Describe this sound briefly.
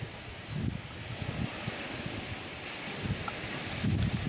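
Wind buffeting the microphone outdoors.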